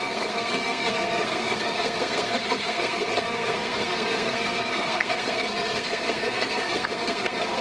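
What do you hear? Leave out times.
Belt-driven steam sawmill running: the saw bench and its flat drive belts turning at speed, a steady mechanical hum with a high whine that does not change.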